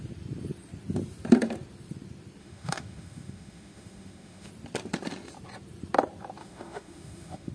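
Muddy toys being picked up and knocked against a tray: a few scattered light knocks and wet handling sounds.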